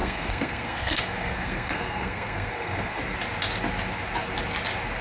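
Small squares of paper being folded and creased by hand: a scattering of light, irregular paper clicks and crinkles over a faint steady hiss.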